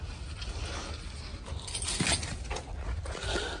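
Footsteps and handling noise on sandy, gravelly ground over a low steady rumble, with one sharp click a little past halfway.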